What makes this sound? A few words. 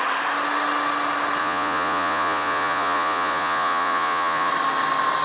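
drill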